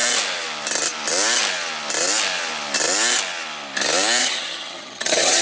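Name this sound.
scooter engine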